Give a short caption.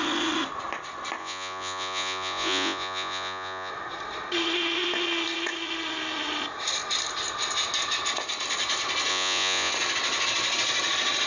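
Accucraft Ruby G-scale live steam locomotive working slowly while switching cars.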